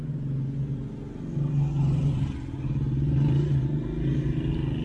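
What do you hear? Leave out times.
A vehicle running on the road, its engine drone and road noise steady and loud.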